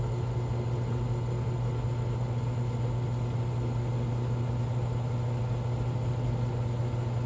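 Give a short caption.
Drill press running steadily, its bit boring through a clamped stack of aluminum plates.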